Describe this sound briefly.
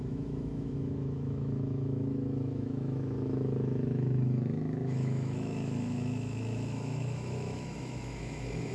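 Mini electric air compressor running steadily, its motor and piston making a continuous buzzing drone as it pumps up a bicycle tyre.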